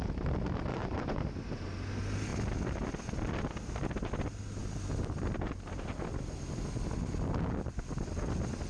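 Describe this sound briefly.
Wind buffeting the microphone of a motorcycle-mounted camera, over the low running of a BMW R1200GS Adventure's flat-twin boxer engine.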